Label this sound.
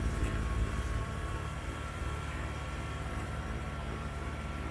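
tractor snowblower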